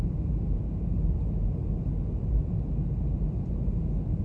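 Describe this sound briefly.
Steady low rumble of engine and airflow noise heard inside the cabin of a Boeing 737 airliner on approach, flaps extended.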